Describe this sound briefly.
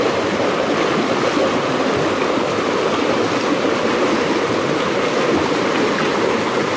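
Shallow rocky stream running steadily over stones.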